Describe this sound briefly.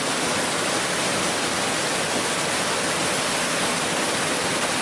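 Mountain-river waterfall pouring over rock: a steady, even rush of falling water with no breaks or changes.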